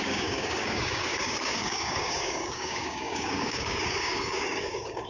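Steady rushing noise of a line of motorcycles riding past on a road, engines and tyres blending together, easing off a little near the end.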